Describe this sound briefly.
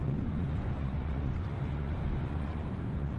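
Steady low rumble of boat diesel engines on the river, mixed with wind on the microphone.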